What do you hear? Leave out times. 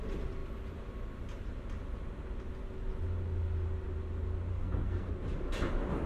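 Running noise of a JR 201 series electric train heard from inside the car.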